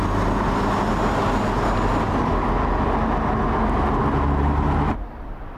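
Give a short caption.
2017 Audi S3 Cabriolet's turbocharged 2.0-litre four-cylinder engine pulling hard. Its pitch climbs several times, with gear changes between the climbs.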